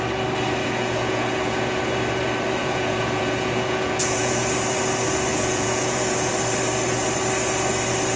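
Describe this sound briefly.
Robinair AC recovery/recharge machine running its vacuum pump with a steady hum, evacuating a car's air-conditioning system after a compressor replacement, ahead of the leak test and refrigerant charge.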